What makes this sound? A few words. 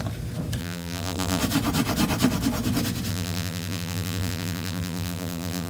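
oil pastel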